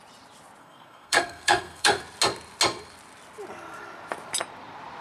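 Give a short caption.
Hammer striking a rusted truck rear brake caliper.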